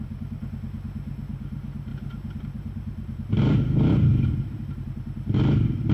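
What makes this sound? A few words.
ATV engine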